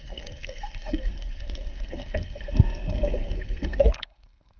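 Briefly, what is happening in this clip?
Underwater sound picked up by an action camera held below the surface: water churning and bubbling around it, with a steady low rumble and many small clicks.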